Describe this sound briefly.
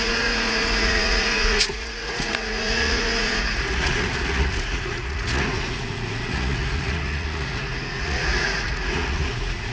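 Polaris Indy Trail 500 snowmobile's two-stroke engine running under throttle through powder snow, its pitch rising and falling with the throttle.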